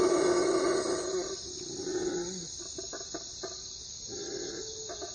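Night forest ambience: a steady chorus of insects chirring. A loud high hiss over it cuts off about half a second in.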